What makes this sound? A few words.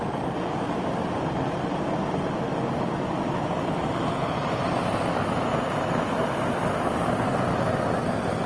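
gas burner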